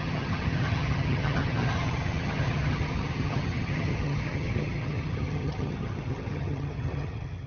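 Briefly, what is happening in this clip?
Freight train of covered hopper wagons rolling past behind an electric locomotive: a steady heavy rumble of wheels on rail with scattered clicks.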